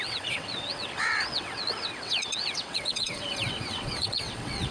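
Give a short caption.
Wild birds calling over farm fields: a steady chatter of high, quick chirps and twitters.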